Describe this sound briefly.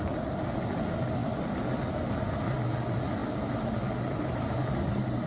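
Helicopter in flight, heard from aboard: a loud, steady drone of engine and rotor that does not change.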